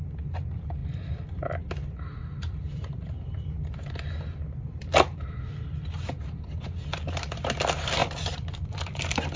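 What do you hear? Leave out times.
Plastic blind-bag packaging crinkling and tearing in the hands, with sharp crackles and two louder snaps.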